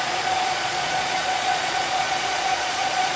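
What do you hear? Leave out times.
HPE ProLiant DL380p Gen8 server's cooling fans running steadily at high speed, a rush of air with a steady whine, during a long power-on self-test after a RAM change, which the owner puts down to the memory repopulating.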